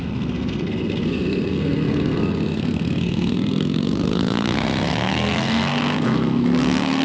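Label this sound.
motorcycle engine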